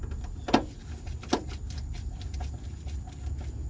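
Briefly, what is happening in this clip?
Small mounting screws being threaded by gloved hands into a floor pass-through fitting ring.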